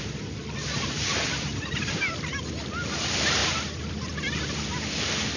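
Small sea waves breaking and washing up a sandy beach, a surging hiss that swells and fades about every two seconds, with faint distant voices.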